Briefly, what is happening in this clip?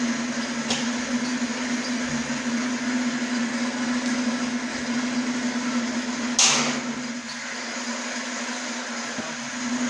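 Electric chain hoist motor running with a steady hum as it lifts a carbonization furnace's inner section.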